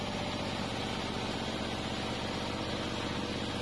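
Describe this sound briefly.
Sawmill band saw running steadily with a constant mechanical hum and several steady tones, apparently free-running without a cut while the log is positioned.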